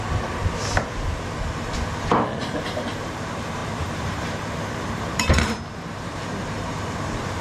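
Kitchen knife cutting tomatoes on a wooden chopping board: a few separate knocks, the loudest about five seconds in, over a steady hum.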